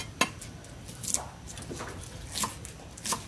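Cleaver chopping green onions on a round wooden chopping block: about six sharp knocks of the blade on the wood, at a slow, even pace of roughly one every half to three-quarters of a second.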